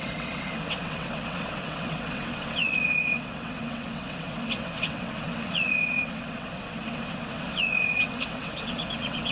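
Red-winged blackbird calling: three sharp whistles that drop in pitch and then hold, a few seconds apart, with scattered short chips and a quick run of chips near the end, over a steady low hum and hiss.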